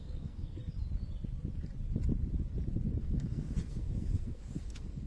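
Irregular low rumbling of wind buffeting the microphone, strongest in the middle, with a few light clicks from the scale and sling being handled, and faint bird chirps early on.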